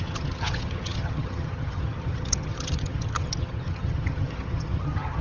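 Black puppy chewing and biting on a dry stick, making scattered small clicks and crunches, with grass rustling under it.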